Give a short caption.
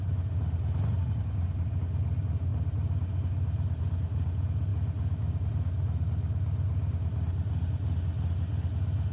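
2020 Harley-Davidson Forty-Eight's air-cooled 1200 cc V-twin idling steadily through Khrome Werks slip-on mufflers, with a low, even note and no revving.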